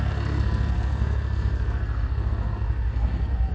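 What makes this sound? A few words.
siren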